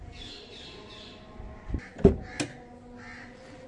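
Bird calls, several in quick succession in the first second and one more later. Two or three sharp knocks a little past the middle are the loudest sounds.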